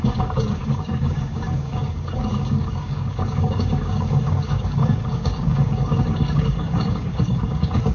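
Water draining out of a stainless-steel kitchen sink through a fully opened twist-and-seal basket strainer: a steady, low rush of water going down the drain.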